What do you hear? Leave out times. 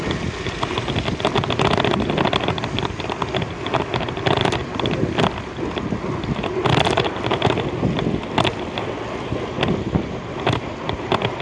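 Wind noise buffeting the microphone of a camera on a moving bicycle, over street traffic, with irregular sharp clicks and knocks throughout.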